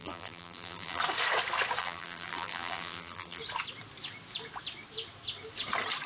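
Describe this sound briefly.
Hands splashing and groping in shallow muddy water to catch fish, with irregular splashes and trickles of water running off the hands. A steady high thin whine runs underneath.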